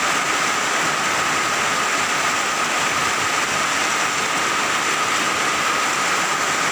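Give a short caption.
Heavy tropical downpour: a loud, steady rush of rain pouring onto roofs and wet ground in a windy storm, with a steady high tone underneath.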